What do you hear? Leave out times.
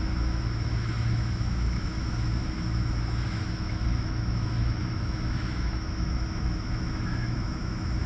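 Steady low mechanical drone of pig-barn machinery, with a faint high whine running over it.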